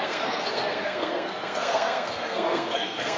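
Arena crowd noise during live basketball play, with a ball being dribbled on the hardwood court.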